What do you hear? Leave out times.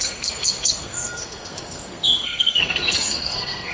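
Several songbirds singing, with repeated fast high trills and many short falling whistled phrases, over a faint steady rush of flowing river water.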